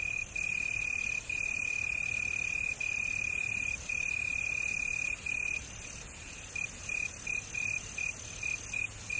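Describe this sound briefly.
A cricket trilling at night.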